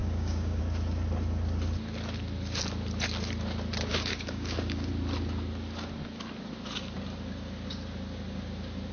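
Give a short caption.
Side-by-side utility vehicle's engine running with a loud, steady low drone, heard from inside the cab.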